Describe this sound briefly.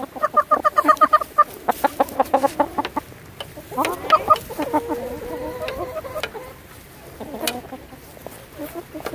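Backyard chickens clucking as they feed.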